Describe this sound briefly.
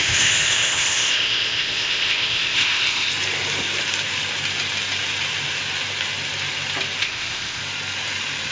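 Chicken, pineapple and vegetable skewers sizzling steadily in a frying pan.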